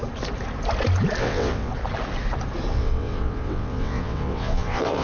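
Water splashing and sloshing against a boat's hull as a hooked fish thrashes at the surface beside it, with wind on the microphone. A sharp thump stands out about five seconds in.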